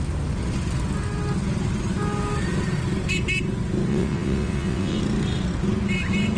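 Busy street traffic: vehicle engines running steadily, with short pulsed horn beeps about three seconds in and again near the end.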